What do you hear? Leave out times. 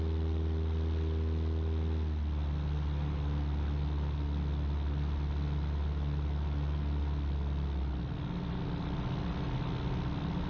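Sonex homebuilt light aircraft's propeller engine running at low taxi power, heard close up from the wing.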